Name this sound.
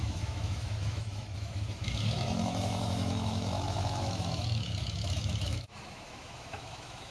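vehicle engine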